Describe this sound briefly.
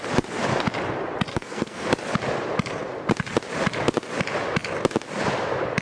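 Large fireworks display.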